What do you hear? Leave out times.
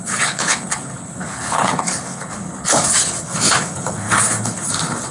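Handling noises of a hardcover picture book being picked up and opened: irregular rustles, taps and clicks.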